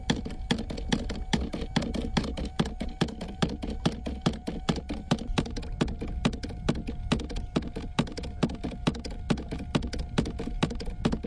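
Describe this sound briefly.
Homemade scrap-aluminum fish thumper running: a fast, even stream of sharp knocks over a steady hum. The thumping is meant to draw white bass in around the boat.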